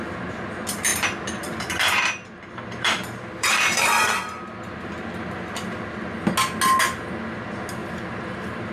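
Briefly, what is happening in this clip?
A metal cooking utensil clinking against a clay pot of fish stew: a dozen or so sharp, scattered taps.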